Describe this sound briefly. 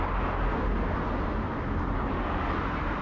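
Road traffic noise from a nearby road.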